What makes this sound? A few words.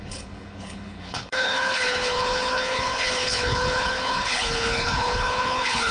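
belt sander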